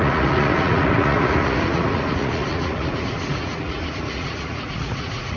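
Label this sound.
car engine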